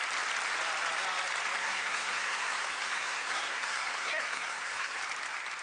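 Concert audience applauding steadily in a large hall, with a voice calling out from the crowd about four seconds in; the applause begins to die away near the end.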